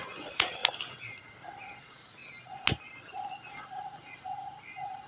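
Mostly quiet, with a few sharp clicks: two about half a second in and one about two and a half seconds in. After that, a faint call of short, even notes repeats about three times a second.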